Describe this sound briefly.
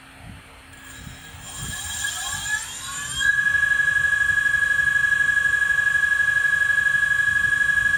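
Brushless 18-inch 48V/52V 1000W rear hub motor spinning the wheel freely in the air.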